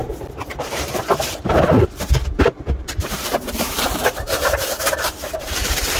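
Clear plastic bags crinkling and rustling as they are pulled off a food chopper's glass bowl and motor unit, with a couple of light knocks of parts set down about two seconds in.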